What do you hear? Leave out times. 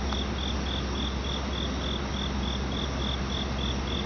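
Diesel locomotives of a pair of EMD GP-series 'Geeps' approaching slowly, their engines' low drone growing steadily louder. Crickets chirp in a rapid, even pulse over it.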